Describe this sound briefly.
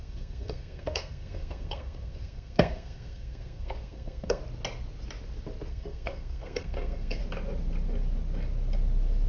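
Irregular light clicks and taps of gloved hands working at a motorcycle's fuel tank filler cap.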